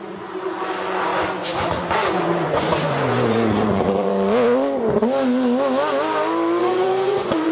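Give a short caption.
Porsche 911 rally cars' flat-six engines at race load, revving hard and dropping back through gear changes and lifts as cars pass one after another, with quieter stretches between passes.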